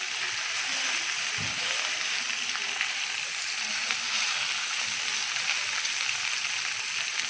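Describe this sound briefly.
Bacon-wrapped beef tenderloin steaks sizzling steadily in a hot cast-iron grill pan.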